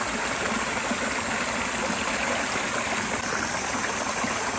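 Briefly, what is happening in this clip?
Steady rushing of a stream's running water.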